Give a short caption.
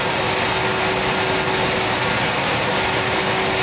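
Cabin of a JNR-era electric train running at steady speed: the whine of the traction motors, held at an even pitch, over steady wheel-and-rail running noise.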